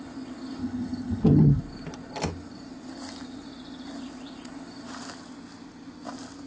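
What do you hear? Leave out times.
A single loud gunshot with a booming tail.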